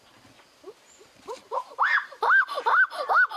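A boy's voice crying out in a quick run of about eight short, loud yelps that rise and fall in pitch, starting about halfway through after a quiet first half.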